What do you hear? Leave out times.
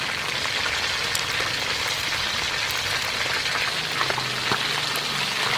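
Chicken pieces deep-frying in a wok of hot oil: a steady sizzle.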